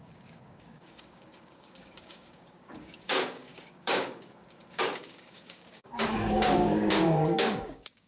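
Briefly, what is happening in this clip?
Rustling, knocking and clatter of a phone being handled and moved about.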